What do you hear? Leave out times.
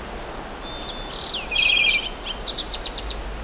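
Wild birds calling.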